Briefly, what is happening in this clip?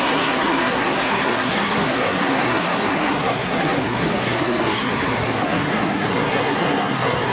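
A field of dirt late model race cars circling a dirt oval, their V8 engines running together in a loud, steady drone.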